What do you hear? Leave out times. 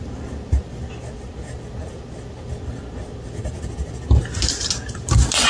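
Paper money and paper challenge sheets being handled.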